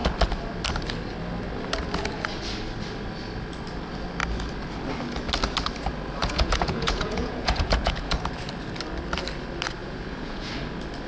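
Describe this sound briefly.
Computer keyboard typing.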